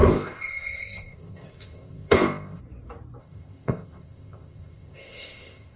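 A door being handled, with three sharp wooden knocks about two seconds apart. Just after the first knock there is a short, steady, high squeak.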